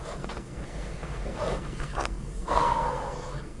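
A person's breathy gasps and a short drawn-out voiced sound about three seconds in, over a steady low hum.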